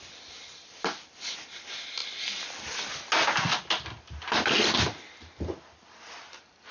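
A cat scampering across carpet and around a cardboard cat tower: a run of short scuffles, rustles and light knocks, loudest about three to five seconds in.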